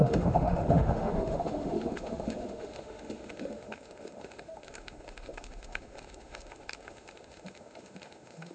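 Underwater sound on a coral reef: a loud bubbling rush with a low rumble that fades over the first three seconds or so, leaving a quieter hiss with scattered sharp clicks. It cuts off suddenly near the end.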